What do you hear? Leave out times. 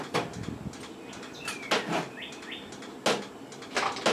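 Irregular knocks and clunks of things being picked up and set down in a workshop.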